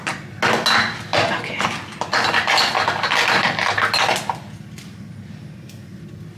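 Quick clicks and clatter of small hard objects, makeup cases and tools being picked up and set down, lasting about five seconds before stopping.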